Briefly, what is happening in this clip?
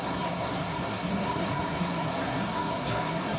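Vision Wide VTEC NF 3232 double-column CNC machining centre running.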